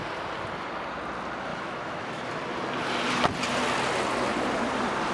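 Steady wind noise on the microphone, with the Nissan Note's driver's door shut once with a sharp thud about three and a half seconds in.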